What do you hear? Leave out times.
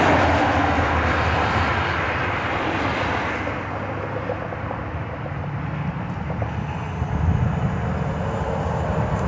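Union Pacific diesel freight locomotive and train approaching on the tracks, with a steady low engine rumble.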